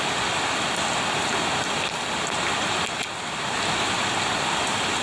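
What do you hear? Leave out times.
Steady rain falling into a shallow puddle, raising bubbles and rings on the water, with a few sharp ticks of single drops standing out.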